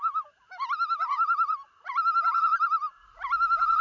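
Common loon tremolo calls, four in a row, each a quick rising note that breaks into a fast, even quaver.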